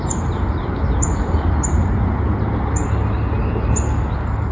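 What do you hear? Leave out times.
Songbirds chirping.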